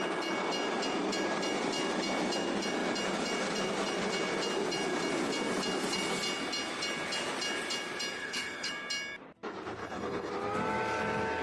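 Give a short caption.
Toy freight train running, with fast, even clicking and steady whining tones.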